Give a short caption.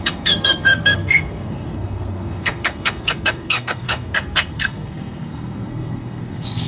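Alexandrine parakeet calling.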